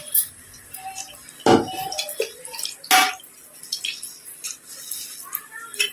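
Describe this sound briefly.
Metal ladle stirring and knocking against a large metal pot of rice being parboiled for biryani.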